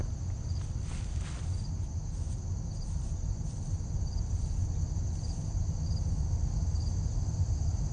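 Field insects trilling steadily in a high, continuous buzz, with a faint pip about once a second, over a low rumble: summer field ambience.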